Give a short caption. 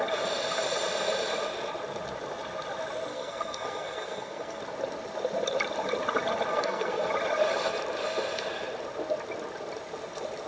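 A scuba diver's breathing through a regulator underwater, heard through the camera's underwater housing.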